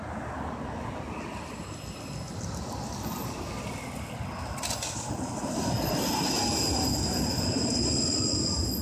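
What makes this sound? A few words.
tram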